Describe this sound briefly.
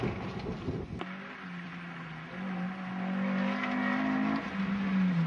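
Small front-wheel-drive rally cars on a gravel stage, one after another, among them a Honda Civic and a Ford Ka. Their engines rev hard through the gears.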